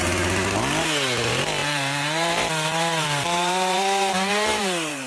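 Husqvarna two-stroke chainsaw revving up and cutting down into the end of a log, its engine pitch wavering as the chain bites into the wood and sagging near the end. It starts and stops abruptly.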